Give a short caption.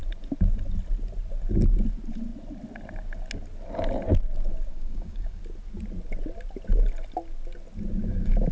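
Underwater sound picked up by a spearfisher's camera as the diver swims with a speargun: a constant low rumble of water moving past the housing, swelling and fading, with gurgles and scattered sharp knocks and clicks.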